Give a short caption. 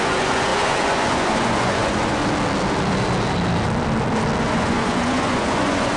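In-car sound of a late model stock car's V8 running at low speed on a pace lap under caution, a steady low drone.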